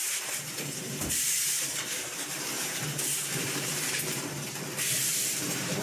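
Steel frame of a large candlenut-processing machine being pushed and dragged across a tiled floor, scraping and rattling steadily in surges as it is shoved along.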